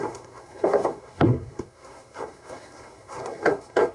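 Short scrapes and rubs as a hand turns a metal transducer fitting set in a fibreglass hull, with a sharp knock about one and a half seconds in. The fitting is gripping a little as it is worked loose.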